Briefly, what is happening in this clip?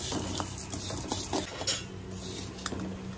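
A metal spoon scraping and clinking against a metal pan as seeds are stirred while dry-roasting, with irregular clicks and patches of gritty hiss as the seeds slide across the pan.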